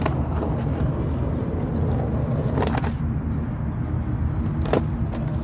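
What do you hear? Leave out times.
Skateboard scraping on concrete in two short stretches.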